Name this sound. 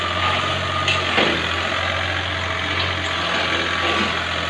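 diesel engine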